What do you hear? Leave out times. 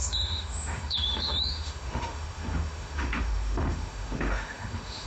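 Blackbirds calling at sundown: short, high, chattering calls in several bursts. A few low knocks come in between.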